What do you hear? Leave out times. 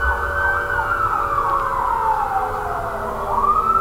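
Warning sirens wailing.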